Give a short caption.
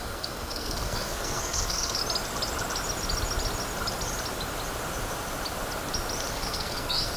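Bahama nuthatch giving high-pitched, squeaky chittering calls.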